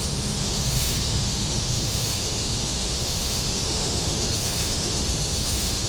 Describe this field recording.
in the railroad crossing, Cicada cry, Traffic sound, The train runs through, Zoom H6 XY